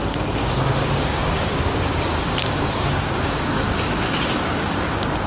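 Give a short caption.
Steady low outdoor background rumble and hiss, with faint, short chirps of small songbirds at a feeder scattered through it and a few light clicks.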